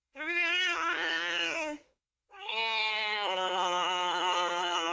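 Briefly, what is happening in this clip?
Domestic cats caterwauling while mating.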